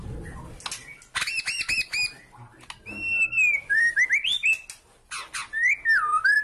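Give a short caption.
A caged white-rumped shama of the Bornean type (murai Borneo) singing loudly and without let-up, running through a varied repertoire: clear whistles, rapid runs of repeated notes, harsh rattling calls and quick glides.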